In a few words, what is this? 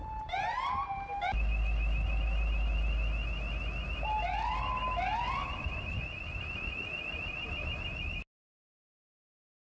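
siren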